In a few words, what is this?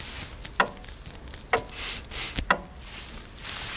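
ticking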